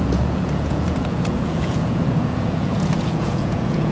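Steady low background rumble, like a ventilation fan or distant machinery, with a few faint ticks.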